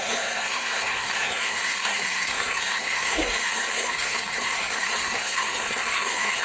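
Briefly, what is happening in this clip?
Water jetting from a PVC inlet pipe into a plastic water drum, a steady rushing splash as the tank fills.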